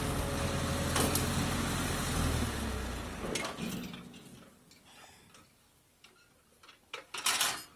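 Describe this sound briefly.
Old farm tractor's engine running steadily as the tractor is driven and parked.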